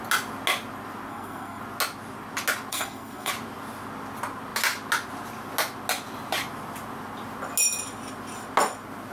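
Kitchen utensils and dishes being handled: about fifteen irregular sharp clicks and knocks, with a brief ringing clink near eight seconds and the loudest knock about nine seconds in.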